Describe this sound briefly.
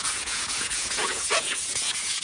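A cleaning pad scrubbing foamy cleaner over vinyl car interior trim: a steady rubbing hiss with small scuffs from the strokes.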